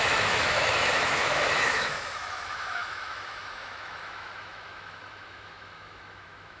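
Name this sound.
train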